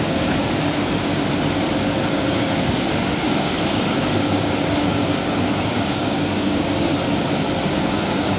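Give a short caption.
Steady mechanical drone of running machinery, with two low hum notes held through it and no change in level.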